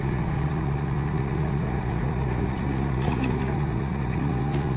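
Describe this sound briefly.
Diesel engines of a Case 770 backhoe loader and a Mahindra B275DI tractor running steadily while the backhoe digs and loads soil.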